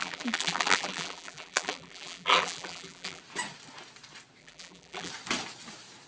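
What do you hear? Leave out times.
A smooth collie rustling and tearing at a present wrapped in shiny silver paper with her mouth: irregular short crinkles and rips.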